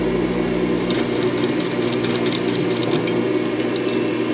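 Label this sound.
sewing machine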